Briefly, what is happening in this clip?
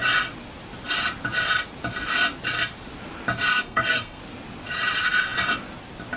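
Chalk scraping over the side of a plant pot in short, quick strokes as a design is sketched on it.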